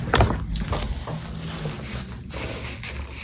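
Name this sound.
paper napkin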